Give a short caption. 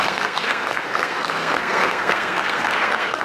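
Audience applauding.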